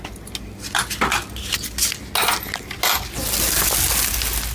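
Plastic bag crinkling and rustling as it is handled: a few sharp crackles, then a steadier rustle over the last second and a half.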